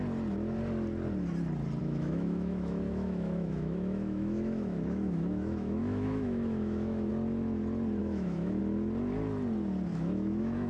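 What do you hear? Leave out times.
Turbocharged twin-cylinder engine of a Polaris RZR Turbo S-based tube-chassis buggy, heard from the cockpit while driving a dirt trail, its revs rising and falling again and again as the throttle is worked on and off.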